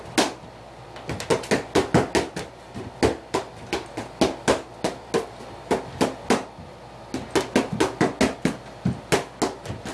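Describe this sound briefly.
Boxing gloves striking red focus mitts.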